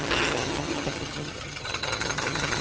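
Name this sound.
bus engine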